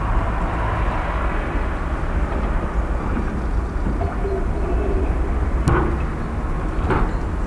maribor hillside panorama
the sounds of a city under construction reverberate around the valley and are recorded from the top of one of the hills that overlook it
22 November, ~12:00